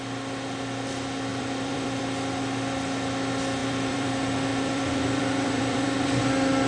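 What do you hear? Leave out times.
Hydraulic system of a 795-ton hydraulic molding press running through a cycle.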